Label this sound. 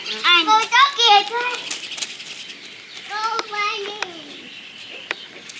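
child voice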